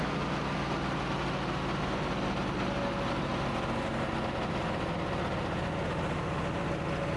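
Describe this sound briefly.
Wood chipper's gasoline engine running steadily with a popping carburetor, the sign of a mixture that is too rich.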